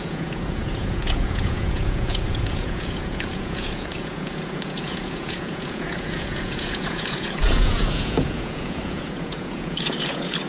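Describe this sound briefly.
Outdoor ambience on a kayak on open water: light wind rumble, a faint steady high-pitched whine, and scattered small clicks.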